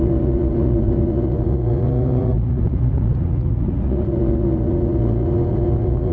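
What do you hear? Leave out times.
Kawasaki Z900's inline-four engine through a LeoVince LV10 slip-on exhaust, heard on board while riding: a deep, bassy exhaust note that climbs slowly in pitch and drops back sharply several times.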